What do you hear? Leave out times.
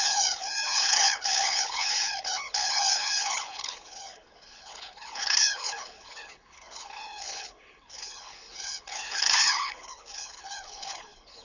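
A large flock of common cranes calling.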